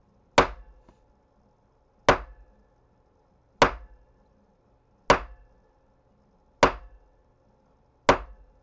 Sound effects > Objects / House appliances
OBJMisc-Blue Snowball Microphone, CU Gavel, Hits, Auction, Judge, Courtroom Nicholas Judy TDC
Blue-brand, courtroom, foley, gavel, hit, judge